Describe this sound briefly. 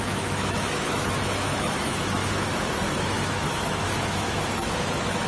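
Can sleeving line with a sleeve applicator and shrink tunnel running on 500 ml beer cans.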